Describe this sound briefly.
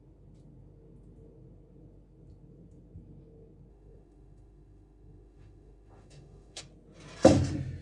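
A metal spoon working in a dish.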